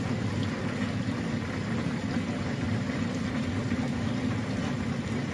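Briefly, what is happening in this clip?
1988 Hafco automatic bandsaw running steadily in a cut cycle: motor and blade going, with coolant spraying and the wire chip brush spinning against the blade as it feeds down onto steel box section.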